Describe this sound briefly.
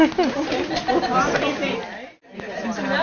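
Many people talking at once in a room.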